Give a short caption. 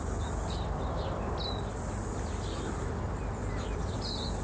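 Sparrows chirping, many short chirps in a steady string.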